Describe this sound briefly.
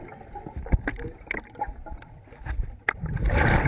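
Scuba diver breathing through a regulator underwater.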